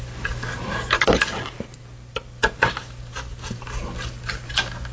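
Small parts of a Tandon floppy drive being handled and fitted back into place: a handful of sharp clicks and taps, a cluster about a second in, two close together near the middle and one more near the end.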